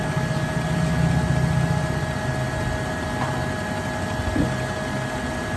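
Canon ink-tank printer's internal motor running with a steady whining hum, which cuts off near the end.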